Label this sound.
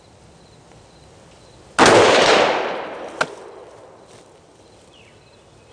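rifle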